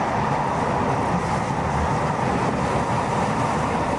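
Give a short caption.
Tyne and Wear Metro Metrocar running at speed, heard from inside the carriage: a continuous loud rumble of wheels and running gear with a faint steady hum.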